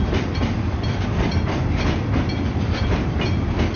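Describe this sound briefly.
Limestone hopper wagons (Hoki) of a freight train rolling past at a level crossing, a steady rumble with wheels clattering over rail joints. An electric-gong crossing bell rings steadily over it.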